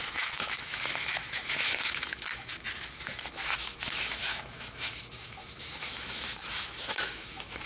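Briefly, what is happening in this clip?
Square of origami paper being folded by hand, a side edge brought in to the centre crease and pressed flat. It rustles and crinkles in irregular bursts, with short sharp ticks as fingers run down and press the creases.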